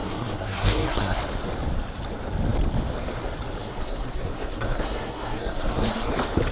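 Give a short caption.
Strong wind buffeting the microphone over water rushing and slapping against the hulls of a Hobie Adventure Island sailing trimaran kayak moving fast through chop in winds around 18 mph.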